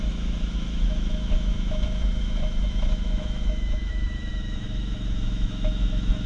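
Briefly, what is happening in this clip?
Motorcycle engine running under way as the bike climbs a winding road, heard from the rider's position.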